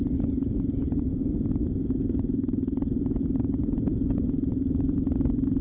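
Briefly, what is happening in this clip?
A car driving at a steady pace on a rough, broken tarmac road: a constant low drone of engine and tyres, with many small clicks and rattles from the uneven surface.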